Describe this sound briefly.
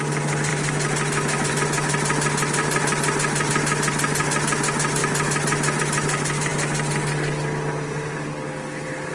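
A steel-to-steel full-embossing V-fold facial tissue machine running: a steady mechanical hum with several held tones.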